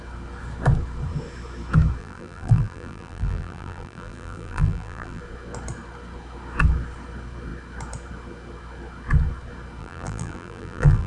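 Scattered, separate clicks of a computer mouse and keyboard at a desk, about eight louder ones, each with a dull knock, over a faint steady hum.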